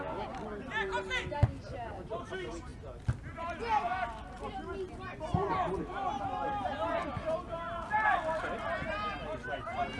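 Footballers shouting and calling to one another on the pitch during open play, with a few dull thuds of the ball being kicked.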